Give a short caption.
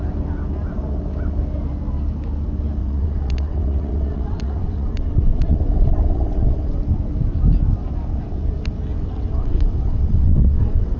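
A steady, low mechanical drone like a motor running.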